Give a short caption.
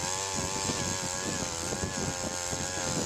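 Two-stroke engine of a StrikeMaster gas ice auger running steadily under load as the auger bores through lake ice, its pitch wavering slightly.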